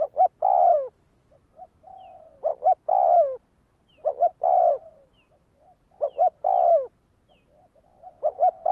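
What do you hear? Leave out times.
Spotted dove cooing.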